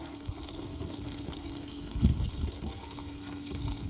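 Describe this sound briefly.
Water running out of a garden hose and pouring into a half-full plastic bucket, with some spilling onto gravel. It is flush water being back-flushed through a car's heater core.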